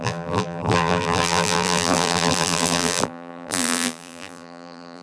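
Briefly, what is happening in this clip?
Small electric arc welder tacking steel wire spokes onto a steel wire ring.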